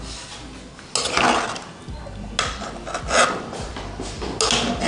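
A metal spoon scraping and knocking against a steel pot and a wooden bowl as boiled potato and tomato pieces are lifted out: a sharp knock about a second in, another past halfway, and a quick double knock near the end, with soft scraping between.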